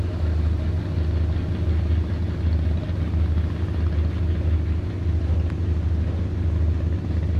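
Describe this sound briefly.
Steady low rumble of a boat engine running, constant in level throughout.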